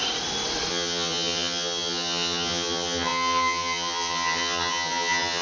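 Tire buffing machine running on a mounted truck tire: a steady rushing hiss with a high, slowly wavering whine and a low steady hum.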